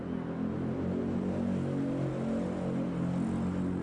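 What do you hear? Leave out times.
Amtrak Northeast Regional passenger train approaching and passing at speed, growing steadily louder.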